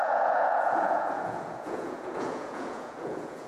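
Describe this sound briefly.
Feet stamping and thudding on a wooden court floor during karate sparring, in quick, irregular steps.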